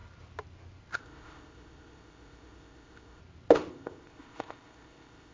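A few light clicks and taps, with one sharper knock about three and a half seconds in and a few more clicks after it, over a faint low room hum.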